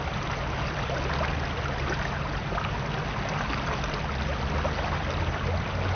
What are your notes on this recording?
there's a river under the street